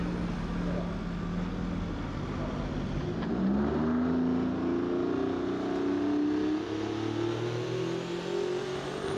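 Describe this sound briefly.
Pro stock semi truck's diesel engine at full throttle pulling the sled.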